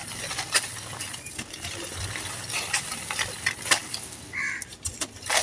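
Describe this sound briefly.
Dry sand-and-cement crumbled by hand.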